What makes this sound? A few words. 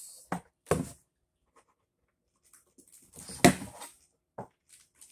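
heat gun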